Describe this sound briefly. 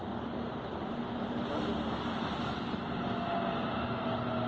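CPTM Series 7500 electric multiple unit running into the station along the platform, with a steady rumble of wheels on rails that grows louder as it nears.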